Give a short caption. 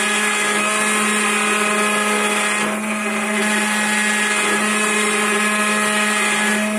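Homemade CNC lathe machining a spinning block of wood into a sphere: the cutter spindle runs with a steady whine while a 6 mm two-flute flat-end mill cuts the wood.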